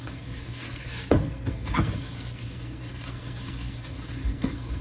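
Paper towel wiped across a glass-top electric stove: a few brief, faint rubbing strokes over a low steady hum.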